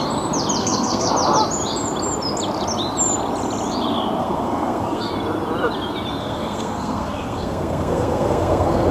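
Small birds chirping, with a quick rattling trill about half a second in, over a steady low outdoor background. A low hum comes in near the end.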